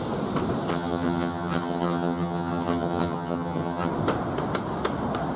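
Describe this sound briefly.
Coaches of a 15-inch-gauge miniature train rolling past at low speed: a steady rumble with the wheels clicking over the rail joints.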